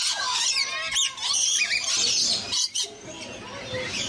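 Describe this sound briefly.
Rainbow lorikeets calling: a busy run of short, high-pitched squawks and chattering calls, several birds overlapping.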